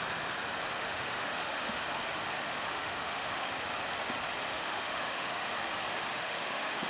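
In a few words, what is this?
firework fountain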